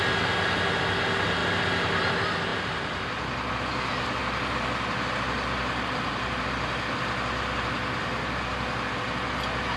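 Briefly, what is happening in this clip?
Heavy diesel engine of construction machinery running steadily.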